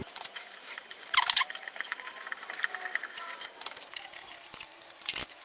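Threading die in a steel die stock turning on a mild steel rod: short metallic squeaks as the die works the thread, with light clicks and clinks of the stock, the sharpest squeak about one and a half seconds in.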